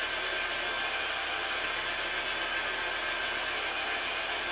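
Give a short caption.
Grizzly mini lathe running steadily, with a steady motor whine, while abrasive paper is held against a spinning brass ring, adding a continuous sanding hiss.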